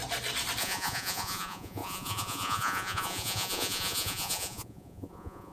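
Manual toothbrush scrubbing teeth in quick, repeated back-and-forth strokes, faint, stopping about four and a half seconds in.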